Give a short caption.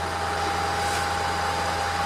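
Kalamazoo rail motorcar's engine idling steadily.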